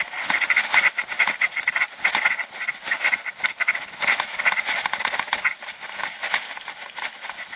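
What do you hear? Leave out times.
Mountain bike rolling over a rough dirt and gravel forest track, heard through an action camera as a stream of rapid, irregular clicks and rattles.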